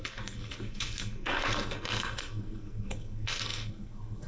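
Sheets of paper being handled at a desk: an irregular string of short rustles and taps, fading near the end.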